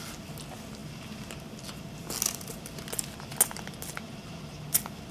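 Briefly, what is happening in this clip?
A person biting into a Whopper-style burger and chewing it close to the microphone, with scattered small wet clicks and squishes of the mouth and bun.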